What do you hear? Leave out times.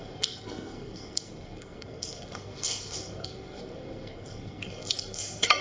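Seafood being picked apart by hand on a ceramic plate.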